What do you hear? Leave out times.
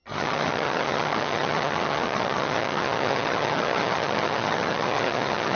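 Waterfall rushing steadily.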